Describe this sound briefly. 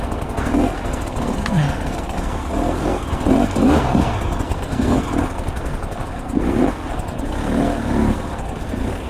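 Two-stroke enduro dirt bike engine revving up and down in repeated bursts of throttle while it is ridden up a rocky creek bed, over a steady low rumble.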